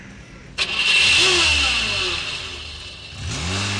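A car engine starts with a sudden loud burst about a second in and is revved, its pitch falling back as it settles. It is revved up again near the end and held there.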